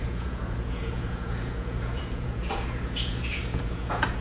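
A few faint, sharp computer-mouse clicks over a steady low electrical hum.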